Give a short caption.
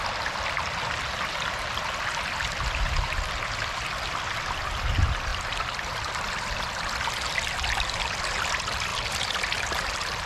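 Water running steadily, an even rushing like a small stream or water pouring through a channel.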